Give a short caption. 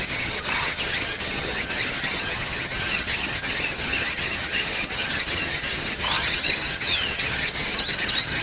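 Summer countryside ambience.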